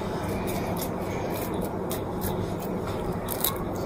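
Diced raw onion being spread by hand over a flat tray: faint rubbing with a scatter of small ticks as the pieces are pushed about, one a little louder near the end.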